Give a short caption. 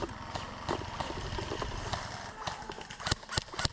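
Rustling and scuffing.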